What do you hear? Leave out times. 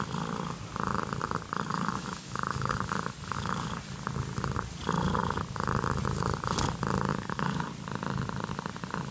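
Domestic cat purring steadily while being stroked on the head.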